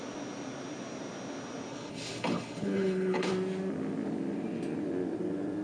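Two sharp clicks about a second apart, then a person humming a few low held notes through closed lips, each note at a steady pitch.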